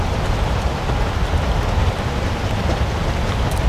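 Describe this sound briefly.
Rain falling on a pond's surface: a steady hiss of drops on water.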